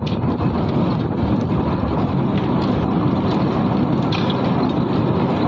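Centrifugal concrete-pipe spinning machine running: the steel pipe mould turns on its rollers with a steady, loud rumble while it is being filled with concrete mix.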